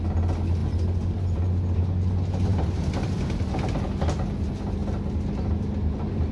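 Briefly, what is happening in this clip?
Cabin noise inside a Caio Millenium bus on a Scania K250UB chassis under way: the diesel engine's steady low drone with rattling from the body and fittings.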